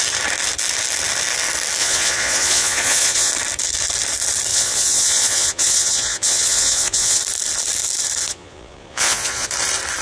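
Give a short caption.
Cheap Harbor Freight flux-core wire-feed welder arc crackling steadily during a long weld on thick steel pipe.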